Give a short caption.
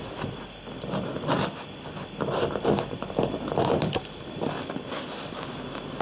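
Hands handling a mink coat's sleeve, lining and a plastic ruler while a line is drawn in pencil: scattered soft rustles, scratches and light taps.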